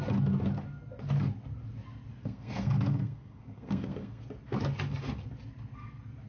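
Kitchen items being handled and set down on a counter: about five dull knocks, roughly a second apart, with rustling between them.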